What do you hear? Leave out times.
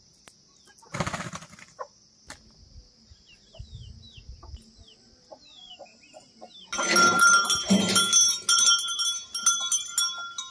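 Metal bell on a Bhote Kukur guard dog's collar clinking and ringing as the chained dog moves.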